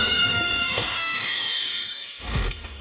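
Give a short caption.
A long held brass-like note.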